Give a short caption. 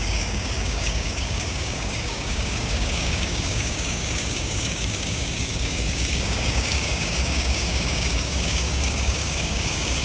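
Steady hiss and splash of garden water sprays and misters over a pond, with a low rumble underneath.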